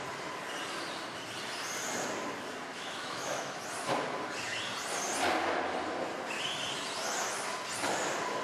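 Electric RC off-road car's motor whining, rising in pitch again and again as it accelerates out of the corners, with a couple of sharp thumps about four and five and a half seconds in.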